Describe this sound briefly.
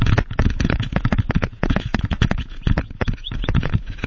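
Mountain bike descending a bumpy grass trail: wind buffeting the microphone as a constant low rumble, with the bike rattling and knocking over the rough ground.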